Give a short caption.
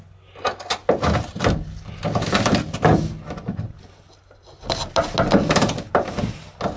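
Hand-tool work on the underside of a Piaggio Ape 50: a metal wrench and parts clink, knock and rub in irregular bursts with short pauses.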